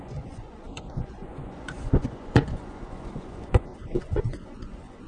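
A handful of light knocks and clicks as wooden doll high chair parts are handled and fitted together: the side panel is seated onto the dowels and screws are set into their holes by hand.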